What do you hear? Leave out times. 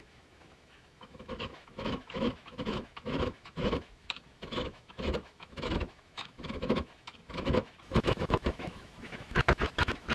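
Flat hand file rasping across the spine of a steel knife blade clamped in a vise, cutting jimping notches. The file starts with slow, even strokes.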